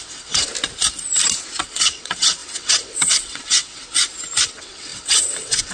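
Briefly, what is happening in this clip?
Knife blade whittling a bamboo walking stick.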